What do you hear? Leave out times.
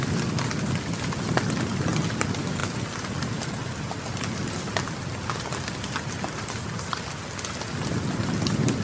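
Steady heavy rain.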